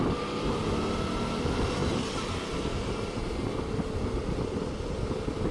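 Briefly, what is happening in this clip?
Motorcycle riding at speed with heavy wind noise on the microphone.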